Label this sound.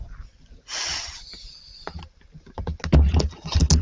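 handling noise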